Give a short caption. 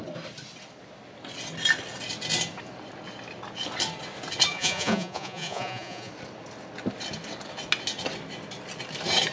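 Irregular clanks, knocks and scrapes of a hard-plated armored catfish (pleco) and a hook blade against a stainless steel kitchen sink as the fish is gutted.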